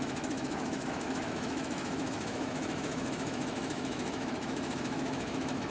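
An engine running steadily, with a fast, even rattle throughout.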